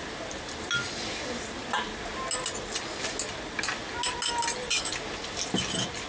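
Metal spoon clinking and tapping against steel and glass bowls: a scatter of sharp clinks, busiest in the middle, some ringing briefly.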